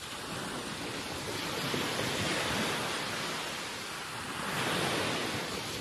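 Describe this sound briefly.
Outdoor wind and water noise at the shoreline.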